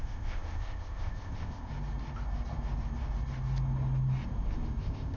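A fingertip rubbing chrome powder into a cured, tack-free gel top coat on a nail tip, with quick, steady back-and-forth strokes: the burnishing that gives the chrome its mirror finish.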